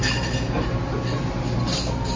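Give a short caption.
Scattered clinks and knocks of cutlery against plates and dishes at a dining table, a few of them sharper and louder, over a steady low room hum.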